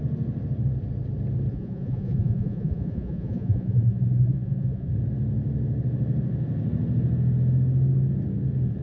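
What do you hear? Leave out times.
City bus running, heard from inside the passenger cabin.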